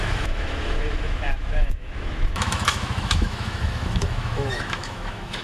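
Low rumble of street traffic, with brief snatches of distant voices and a few sharp clicks around two and a half seconds in. The rumble eases off over the last couple of seconds.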